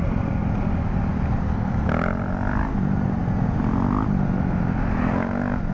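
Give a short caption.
Motorcycle engine running under way, with heavy wind rush on the microphone.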